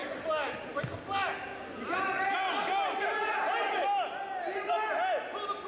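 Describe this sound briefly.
Wrestling shoes squeaking on the mat in many quick, overlapping chirps as two wrestlers scramble and grapple.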